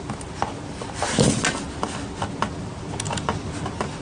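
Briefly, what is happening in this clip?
Small screwdriver tip and plastic pry tool scraping and clicking against the laptop's plastic bottom case as the adhesive rubber foot strip is pried up and peeled off. Scattered light ticks and scrapes, with a few louder sharp clicks spread through.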